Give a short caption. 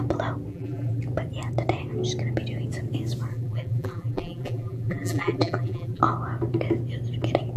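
Close-miked whispering with many soft, sharp clicks scattered through it, over a steady low hum.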